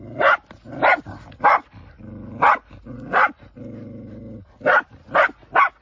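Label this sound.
dog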